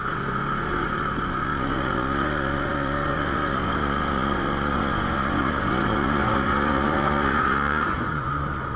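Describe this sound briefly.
Bajaj Pulsar 220's single-cylinder engine pulling the motorcycle uphill on a rough dirt track, its note rising gradually under load.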